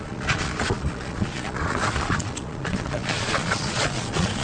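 A creased sheet of paper being handled and moved close to the microphone: rustling, with scattered sharp crackles.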